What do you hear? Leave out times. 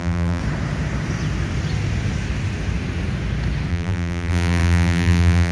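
Steady low outdoor rumble of wind on the microphone and road traffic, with no clear single event.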